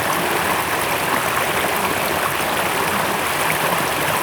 茅埔坑溪, 茅埔坑溼地公園 Puli Township - Stream sound
Stream sound
Zoom H2n MS+XY